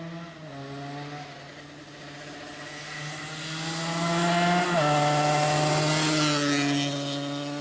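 Yamaha DT 125's two-stroke single-cylinder engine through a Giannelli exhaust, accelerating hard. The pitch climbs and drops sharply at two gear changes, and it grows louder as the bike comes past, then eases off.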